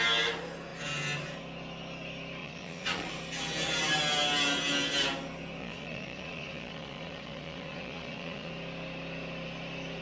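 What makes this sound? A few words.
power tool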